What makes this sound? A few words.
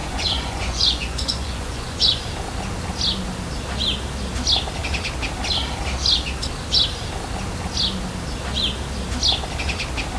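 bird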